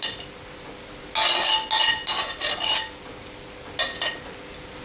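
Metal tongs clinking and scraping against a frying pan as radicchio and cherry tomatoes in balsamic sauce are lifted out onto a plate: one click, then a quick cluster of clinks and scrapes from about a second in, and two more clinks near the end.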